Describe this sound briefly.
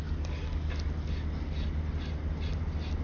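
A boat engine running steadily with a low, even hum, with a few faint ticks over it.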